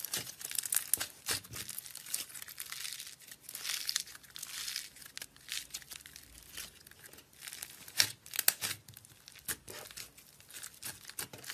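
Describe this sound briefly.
Clay slime being pressed and kneaded by hand, making crackles, pops and tearing sounds.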